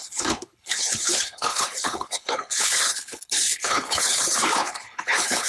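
Cardboard box flaps and plastic wrapping rustling and crinkling in irregular bursts as a wrapped glass mug is pulled out of its box.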